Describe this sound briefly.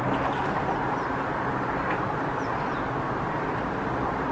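Steady road traffic rumble with a low engine hum that comes and goes, and a few short, high bird chirps over it.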